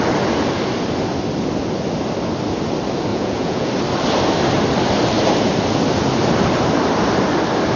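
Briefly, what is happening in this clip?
Ocean surf breaking on a sandy beach, a continuous wash of noise that swells each time a wave breaks and foams up the sand, with some wind on the microphone.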